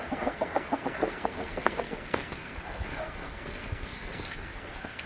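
A chicken clucking: a quick run of short clucks in the first two seconds or so, then a few scattered faint ticks.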